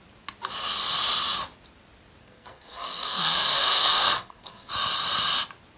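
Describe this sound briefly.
Beatbox tongue whisper.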